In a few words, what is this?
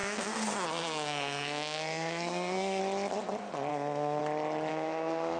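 car engine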